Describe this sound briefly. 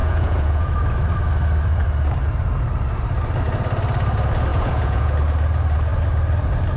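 A moving vehicle, heard from on board: a steady low rumble of running noise with a faint whine that drifts slowly up and down in pitch.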